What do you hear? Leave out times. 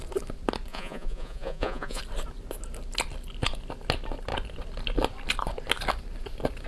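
Biting and chewing of sauce-glazed chicken wings: wet mouth sounds in a dense, uneven run of quick clicks, with meat being pulled from the bone.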